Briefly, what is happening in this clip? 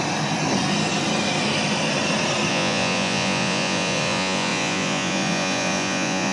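Steady airliner cabin noise of a plane in flight, heard inside the lavatory, with one sharp click late on.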